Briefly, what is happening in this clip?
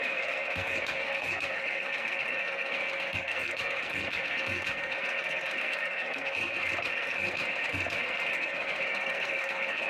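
Unsilenced 5 HP Bovaird and Seyfang single-cylinder hot-tube-ignition gas engine running.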